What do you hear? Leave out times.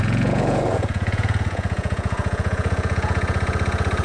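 Bashan 250 Chinese ATV engine running as the quad is ridden slowly over gravel.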